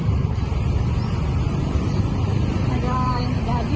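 Loud, steady low rumble of outdoor background noise, with a few faint voices over it.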